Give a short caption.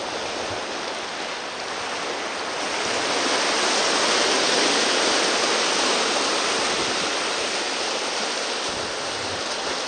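Sea surf breaking and washing over shoreline rocks.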